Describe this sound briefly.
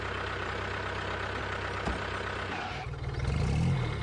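Small motor of a DIY mini tractor running with a fast, steady rattle.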